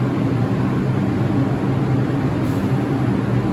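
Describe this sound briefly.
New York City subway train standing at the platform with a loud, steady electrical and ventilation hum.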